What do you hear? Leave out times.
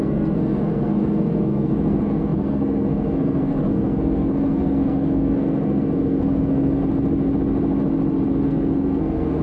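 Helicopter engine and rotor noise heard from inside the cockpit, a steady hum with several held tones as it hover-taxis low over the airport apron.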